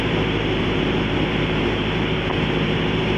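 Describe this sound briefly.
Cabin noise of a Piper PA-28-180 Cherokee Archer's four-cylinder Lycoming O-360 engine and propeller in flight, a steady drone on final approach.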